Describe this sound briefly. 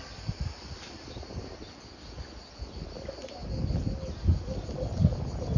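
Insects chirring steadily in pine woods, a faint continuous high trill.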